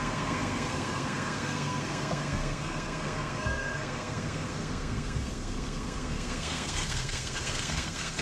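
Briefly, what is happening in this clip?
Case IH 400 tracked tractor pulling a reversible plough under load: the engine runs steadily.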